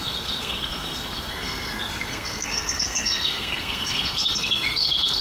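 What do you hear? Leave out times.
Many small birds chirping and singing in the background.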